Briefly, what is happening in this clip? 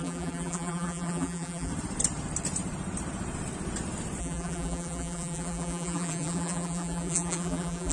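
Steady street traffic noise, with scattered sharp clicks and taps of cooking utensils on the stall's metal trays and griddle.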